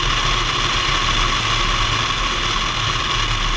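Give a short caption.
Piper PA-28 Warrior's four-cylinder Lycoming engine and propeller running steadily, mixed with rushing airflow, heard from a camera mounted under the tail.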